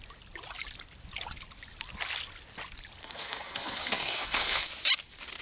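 Light water splashing and rustling as a hen-mallard decoy duck is handled at the water's edge, with one short sharp knock about five seconds in.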